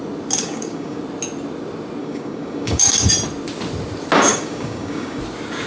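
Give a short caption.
Scattered clinks and taps of kitchen utensils against dishes.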